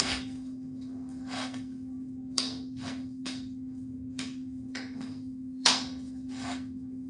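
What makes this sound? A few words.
arm slaps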